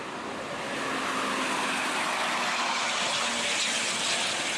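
Car driving at highway speed, heard from inside: a steady rush of tyre and wind noise over a low engine hum, getting louder about a second in.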